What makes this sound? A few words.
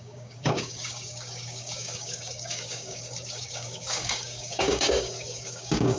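cooking pot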